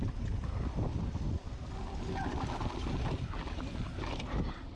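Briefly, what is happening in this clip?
Wind rushing over the microphone while a 2022 Pivot Firebird mountain bike rattles down a rocky dirt trail at speed, its tyres running over gravel with frequent knocks and clatter from the bike.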